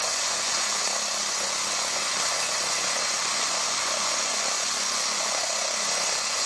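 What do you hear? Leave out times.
Homemade core drill built from an angle grinder, running steadily as its core bit grinds wet into a concrete slab.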